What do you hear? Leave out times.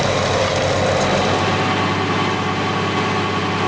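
Large farm tractor's diesel engine running steadily under load, pulling a slurry tanker with a trailing injector through a field, with a high whine over the engine note.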